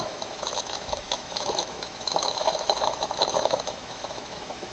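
Plastic wrapper of a 2010 Topps Magic football card pack crinkling and crackling as it is torn open and the cards are pulled out, busiest from about two to four seconds in.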